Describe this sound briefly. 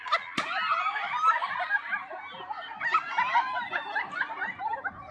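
Many women's voices laughing loudly at once.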